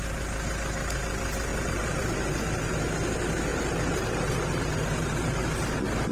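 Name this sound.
car engine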